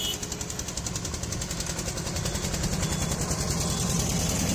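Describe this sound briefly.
Passing road traffic.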